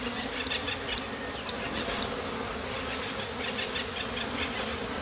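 Honeybees buzzing in a steady hum around an opened hive whose colony is queenless. Short high chirps sound above the hum, one louder than the rest about two seconds in.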